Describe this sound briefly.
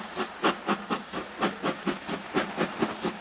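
BR Standard Class 4 2-6-4 tank engine 80079 working hard, its exhaust beats coming fast and even and growing steadily louder as the locomotive approaches and passes.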